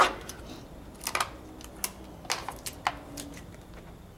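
Plastic makeup packaging being handled: a scattered series of short, sharp clicks and taps, about six of them.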